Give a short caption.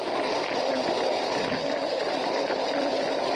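Battery-powered Plarail toy train running along plastic track: a steady whir of the small motor and gearbox with a continual patter of clicks as the wheels cross the track joints.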